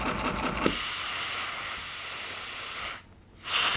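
Lego pneumatic one-cylinder engine, its cylinder nozzles drilled out to 2 mm, running fast on compressed air with a rapid, even clatter for the first second. Then there is a click as a small air tube on the back pops off, and compressed air hisses out steadily until about three seconds in. A short burst of noise comes near the end.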